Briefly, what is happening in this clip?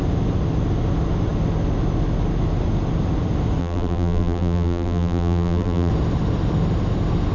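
Helicopter in steady flight: engine and rotor running at a constant pitch, a loud unbroken low hum.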